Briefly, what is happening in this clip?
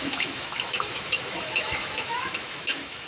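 Hot oil sizzling around a stuffed paratha deep-frying in a kadai.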